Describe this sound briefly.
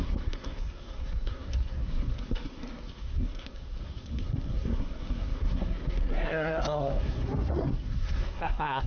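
Mountain bike rolling fast down a dirt singletrack: wind buffeting the camera microphone with a constant rattle and knocking of the bike over bumps and roots.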